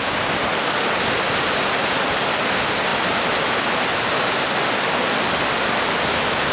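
The Tronto river in flood, rushing under a bridge in a steady, even noise: the water is still very high.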